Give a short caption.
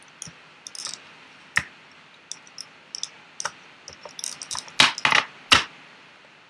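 Plastic segments of a 48-piece Rubik's snake puzzle clicking as they are twisted and handled on a glass tabletop.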